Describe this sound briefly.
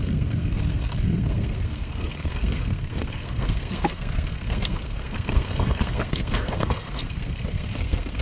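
Giant Trance full-suspension mountain bike riding down a grassy, stony ridge trail: a steady low rumble of wind and tyres, with scattered clicks and rattles from the bike.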